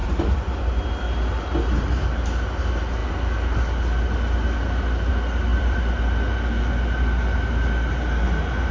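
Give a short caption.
Running sound inside an E217-series electric multiple unit motor car: a steady low rumble of wheels on the rails.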